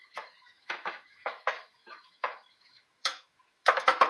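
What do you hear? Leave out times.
Black plastic slotted spoon stirring cooked ground turkey in a stainless steel pot, scraping and knocking against the pot in quick irregular strokes with short pauses.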